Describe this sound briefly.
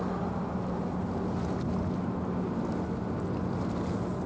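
A large ship's whistle sounding one long, steady low blast, over wind noise on the microphone and the wash of the sea.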